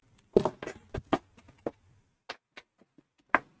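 A string of sharp, irregular knocks and taps, about nine in four seconds, the loudest about half a second in and another near the end: handling noise from a desk camera and green-screen setup being bumped as a person gets up and moves about.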